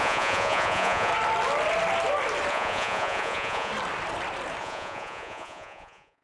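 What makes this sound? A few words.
applause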